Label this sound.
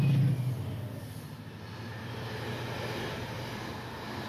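freight train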